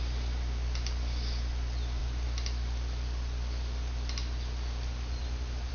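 Computer mouse buttons clicking three times, about a second and a half apart, each click a quick press-and-release pair, over a steady low hum.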